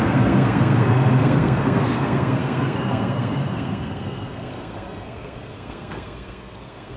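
R142 subway train pulling out and running away along the track, its rumble and low hum fading steadily as it recedes.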